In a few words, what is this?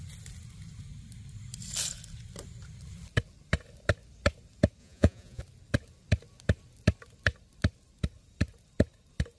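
mortar and pestle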